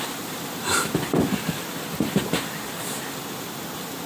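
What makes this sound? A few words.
puppy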